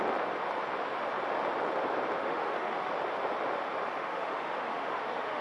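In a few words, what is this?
model airplane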